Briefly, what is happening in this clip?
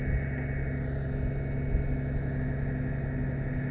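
Fire truck's aerial ladder running under power, its engine and hydraulics giving a steady low hum while the ladder swings round.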